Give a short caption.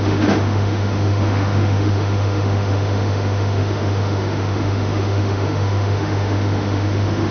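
Electric blower running steadily, a rush of air over a low mains hum, blowing through a grate to air-quench red-hot stainless steel knife blades.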